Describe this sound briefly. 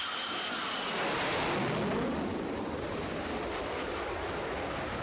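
Lockheed Martin F-22 Raptor on landing approach with gear down, its twin Pratt & Whitney F119 turbofans whining and growing steadily louder.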